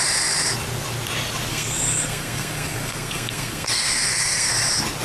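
Sleeping ginger tabby cat snoring: two breaths about four seconds apart, each about a second long, with a sharp hissing, whistle-like start.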